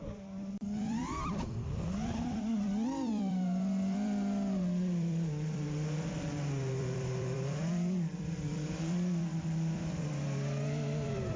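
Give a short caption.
FPV quadcopter's four Xing Camo 2208 2450KV brushless motors and propellers whining, the pitch rising and falling constantly with the throttle.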